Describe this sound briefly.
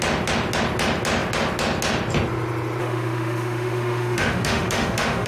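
Power hammer pounding a red-hot Damascus steel billet at welding heat in three runs of rapid, even blows, forge-welding the stacked layers into one bar.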